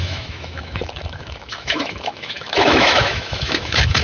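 Seawater splashing as live spiny lobsters are handled over wet plastic crates: a short burst of splashing about two and a half seconds in, then a quick run of clicks and knocks near the end.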